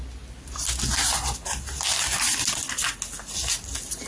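Brown kraft paper lunch bag being folded and creased by hand: faint crinkling and rustling with a few sharp paper clicks, starting about a second in.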